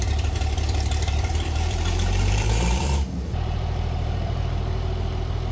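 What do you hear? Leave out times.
International Harvester 826 tractor engine running just after a cold start. Its pitch shifts several times as the engine speed changes.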